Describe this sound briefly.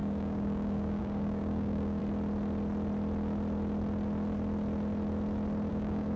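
Triumph Scrambler 1200 XC's 1200 cc parallel-twin engine running steadily under load at motorway cruising speed.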